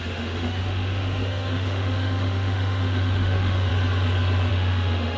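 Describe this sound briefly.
Engine of a tracked rice-hauling tractor loaded with sacks of rice, running as the machine drives along.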